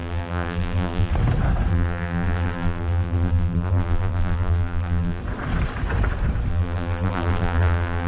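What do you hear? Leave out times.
Wind buffeting the microphone of a camera riding on a mountain bike descending a dirt trail, with a heavy low rumble, the tyres rolling over dirt and the bike rattling in many small clicks.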